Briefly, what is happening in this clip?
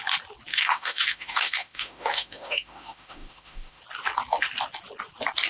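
Glossy pages of a new hardcover comic omnibus crackling as they are turned and flexed apart, in scattered bursts with quiet gaps between.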